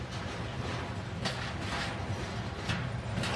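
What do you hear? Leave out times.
Freight train flatcars rolling past close by.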